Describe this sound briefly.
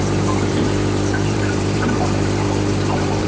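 Reef aquarium's circulation pumps running with a steady hum, under the irregular trickle and splash of water moving through the tank's plumbing.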